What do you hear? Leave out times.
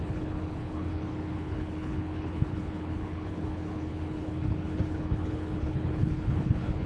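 Wind buffeting the microphone in an uneven low rumble.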